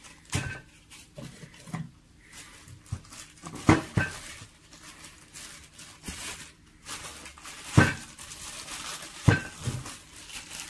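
Plastic packaging being handled: a foam sleeve and a plastic bag are pulled off an eyepiece, rustling and crinkling, with scattered clicks of plastic and three sharp knocks, about 3.5, 7.5 and 9.5 seconds in.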